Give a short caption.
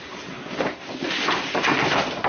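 A paper sleeve being ripped and pulled off a box.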